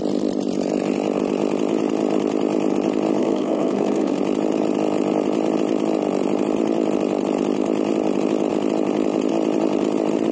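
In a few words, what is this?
chainsaw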